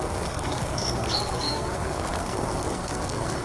Criquebeuf-sur-Seine, France - High tide
The high tide on the Seine river is called Mascaret. It arrives on the river like a big wave. On the mascaret, every beach reacts differently. Here the sand and gravels make a lot of small bubbles.